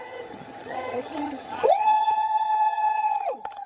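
A loud horn blast held steady for about a second and a half, starting about two seconds in, swooping up into pitch at the start and sagging down as it dies away, with voices before it.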